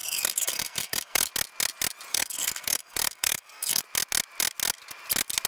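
Rapid, light hammer taps, several a second, on the old spring seat set over the new M Performance height-adjustable suspension collar, driving the collar down the strut body.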